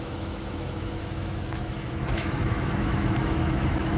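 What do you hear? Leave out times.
Diesel freight locomotives running: a steady engine drone with a deep rumble.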